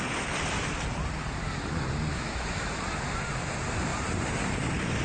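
Small waves breaking and washing over shallow water at the shoreline, a steady hiss of surf, with wind buffeting the microphone in a low rumble that grows stronger in the second half.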